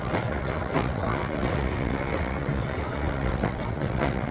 train moving clacks creaks tracks Jakarta INDONESIA 940316
Portable cassette recording at rail station, Jakarta, Indonesia. March 1994.
clacks, field-recording, railway, train